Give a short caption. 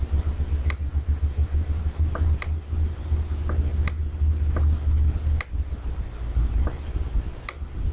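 Computer mouse clicking, about twenty sharp single clicks at irregular intervals, over a steady low rumble.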